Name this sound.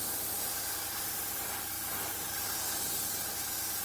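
spray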